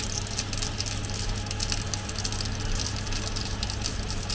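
Hasselback potato sizzling and crackling on a parchment-lined baking tray in a hot oven, over a steady low hum from the oven's fan.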